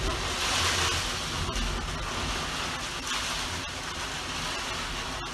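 Typhoon wind gusting outside, heard through a closed window as a steady rushing noise that swells about half a second in.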